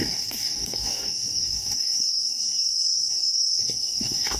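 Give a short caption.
Steady, high-pitched drone of forest insects, one unbroken tone, with a few scattered light clicks and rustles.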